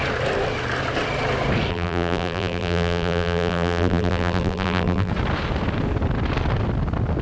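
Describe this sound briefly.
Kawasaki Versys 650 parallel-twin engine running under way on a gravel trail, with heavy wind noise on the microphone.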